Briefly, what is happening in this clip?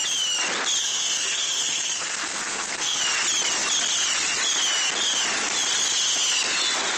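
Consumer firework cake firing a rapid string of whistling shots, each a short falling whistle, over a constant hiss of burning sparks, with a few sharp bangs mixed in.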